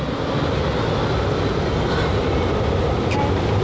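Steady low rumble of outdoor background noise: wind buffeting the microphone mixed with parking-lot traffic.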